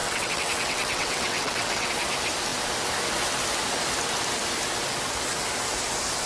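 Steady, even background hiss of outdoor ambience, with a faint rapid pulsing for about two seconds near the start.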